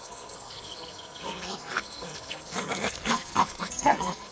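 Dog barking in a quick run of short, sharp yaps, loudest near the end.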